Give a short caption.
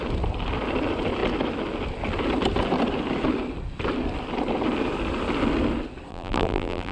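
Mountain bike riding a rough trail at speed.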